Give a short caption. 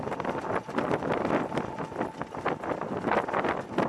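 Hoofbeats of several standardbred harness horses pulling sulkies at speed on a dirt track, a dense, overlapping run of hoof strikes heard up close from one of the carts. A faint steady high tone runs underneath.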